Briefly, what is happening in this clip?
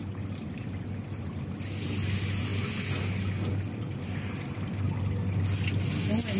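Automatic chain link fence machine weaving wire through its mould in short runs.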